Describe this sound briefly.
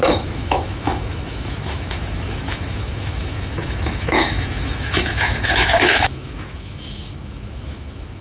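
A few light clinks against a stainless steel mixing bowl.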